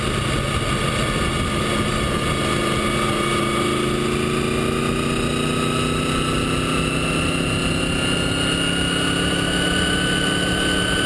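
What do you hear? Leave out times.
Motorcycle engine running at road speed under a steady rush of wind and road noise.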